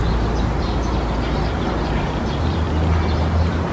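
Distant, steady low rumble of a high-flying Boeing 787-8 airliner's Rolls-Royce Trent 1000 jet engines, swelling slightly about three seconds in, with small birds chirping faintly.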